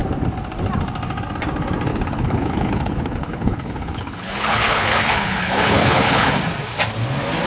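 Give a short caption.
Modified Jeep Wrangler's engine revving in repeated bursts, pitch climbing and falling, as it claws up a steep dirt hill.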